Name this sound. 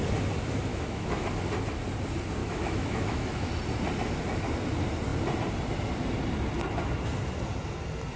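commuter train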